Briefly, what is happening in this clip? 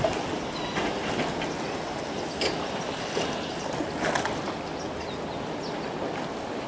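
Steady hissing outdoor background noise of a harbourside, broken by scattered short sharp knocks and clicks.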